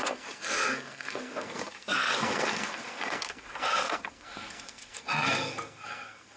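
A man grunting and breathing hard in short bursts, with the strain of heaving a heavy bucket of wet sludge and stones up out of a concrete water tank, mixed with scraping and rattling as the debris is tipped into a wheelbarrow.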